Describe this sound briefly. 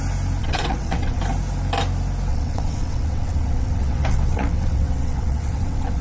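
Diesel engine of a JCB 3DX backhoe loader running steadily under load, with several short sharp knocks as soil drops into the steel tractor trolley and the bucket and arm work.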